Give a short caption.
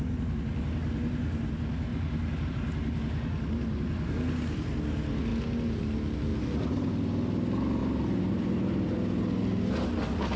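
ATV engine running under throttle.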